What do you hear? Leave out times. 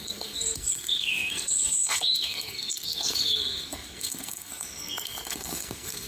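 Footsteps crunching through dry twigs and leaf litter, with sticks and brush crackling, and songbirds chirping overhead.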